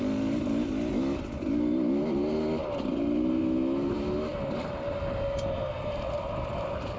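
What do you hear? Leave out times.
Dirt bike engine heard on board, revving up and easing off again and again, its pitch climbing in repeated sweeps as the throttle is opened and rolled off.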